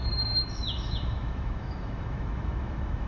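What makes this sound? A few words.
bell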